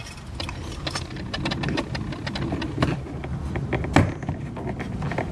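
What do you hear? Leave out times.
Small plastic clicks and handling noises as an LED door courtesy-light housing is plugged in and pressed into a car's door trim panel.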